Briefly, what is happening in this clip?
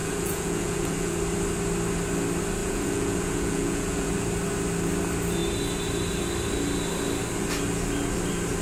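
Steady machine hum made of several held low tones over an even hiss, with a few faint clicks.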